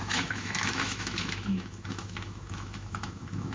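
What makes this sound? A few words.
piping bag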